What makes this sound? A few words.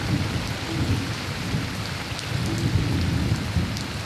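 rain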